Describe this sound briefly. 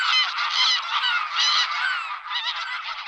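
A large flock of wild geese calling continuously: a dense chorus of many overlapping honks and yelps.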